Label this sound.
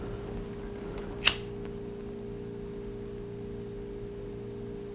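lighter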